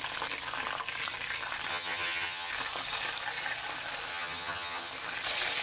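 Chicken pieces frying in hot oil in a pan, a steady crackling sizzle. About five seconds in, the sizzle grows louder and brighter as a raw piece of chicken is lowered into the oil.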